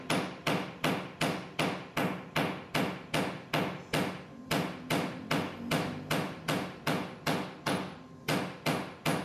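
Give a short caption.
Hand hammer forging a red-hot strip of bearing steel on a thick steel disc used as an anvil.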